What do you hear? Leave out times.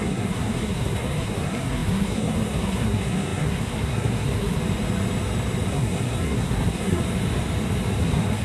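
Steady airliner cabin noise in flight, a constant rumble heaviest in the low end with a faint steady hum over it.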